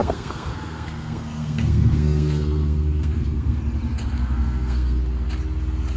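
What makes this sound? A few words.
engine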